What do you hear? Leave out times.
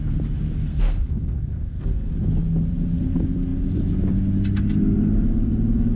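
Nissan 350Z (Z33) 3.5-litre VQ V6 engine heard from inside the cabin.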